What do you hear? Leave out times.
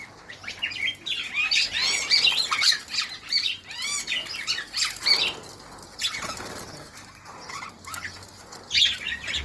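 A flock of budgerigars chirping and chattering, with wings flapping as birds flutter in and out. The chatter comes in several busy stretches between quieter moments.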